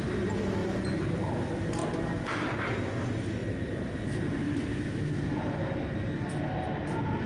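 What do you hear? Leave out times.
Hand-cranked arms of a cantilever long-goods rack, loaded with steel profiles, rolling out and back in: a steady mechanical rumble with a few knocks along the way.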